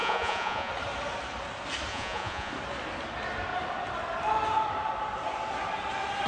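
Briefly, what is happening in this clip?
Ice hockey play.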